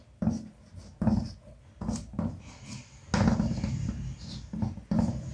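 Chalk on a blackboard: a series of short scratching strokes and taps as lines and letters are drawn, with one longer stroke about three seconds in.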